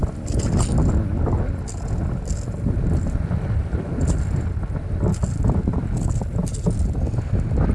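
Wind buffeting the microphone: a loud, steady low rumble, with short hissy gusts every second or so.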